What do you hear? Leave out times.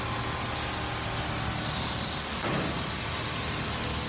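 Steady hum of single-head quilting machines and other machinery running across a factory floor.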